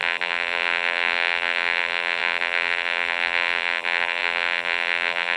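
Steady hiss and static from a Sangean ATS-909X shortwave receiver's speaker, tuned in single-sideband mode to the 20 m amateur band with no one transmitting. The noise is heavy, and the owner puts much of it down to local interference from TV sets in the neighbourhood.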